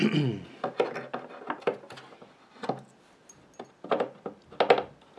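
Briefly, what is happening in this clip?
Pliers gripping, twisting and pulling staples out of a particle-board drawer side: a string of irregular sharp metal clicks and knocks, with the drawer knocking against a wooden block.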